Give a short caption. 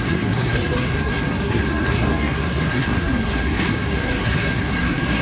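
Flatcars of a loaded military freight train rolling past: a steady rumble of steel wheels on rail, with a faint steady high-pitched tone over it.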